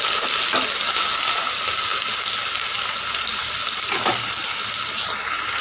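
Freshly added sliced onions sizzling in hot oil and ghee in an aluminium pressure cooker, a steady frying hiss that slowly eases off. A couple of sharp clicks cut through it, about half a second in and again past the middle.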